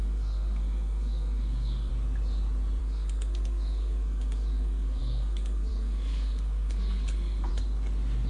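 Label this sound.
electrical hum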